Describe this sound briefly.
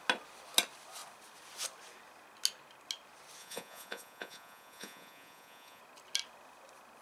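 Hands fitting a rubber inner tube and tire onto a steel wheelbarrow rim: rubbing and handling noise with many scattered clicks and metal clinks.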